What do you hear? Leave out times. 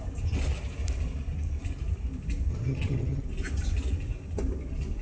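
Cabin noise inside a CRJ900 regional jet taxiing: a steady low rumble from the engines and the wheels rolling, with scattered clicks and rattles.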